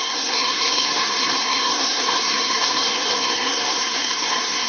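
Electric mixer running steadily, its metal beaters whirring through a wet batter of creamed shortening, egg and mashed persimmon, with an even motor hum.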